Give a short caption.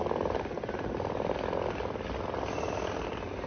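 Train running at a railway platform.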